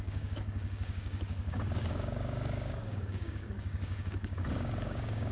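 Yamaha Kodiak ATV's single-cylinder four-stroke engine running with an even putter, then pulling harder about one and a half seconds in, with a steady whine over it. It eases off briefly and picks up again near the end.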